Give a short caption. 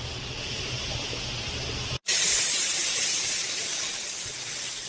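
Slices of meat sizzling in oil on a very hot stone over charcoal: a steady sizzling hiss that changes abruptly in level and tone several times.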